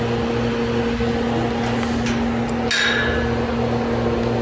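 A steady low mechanical hum, with a single sharp metallic clink about three seconds in that rings briefly.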